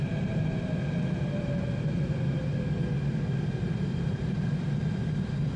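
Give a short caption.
Seoul Metro Line 2 electric train pulling into the station and slowing: a steady low rumble of wheels on rail.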